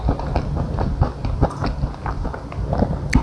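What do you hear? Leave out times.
Close-miked chewing and biting of sweet and sour pork and noodles, a run of small irregular wet clicks and ticks, picked up by a clip-on microphone.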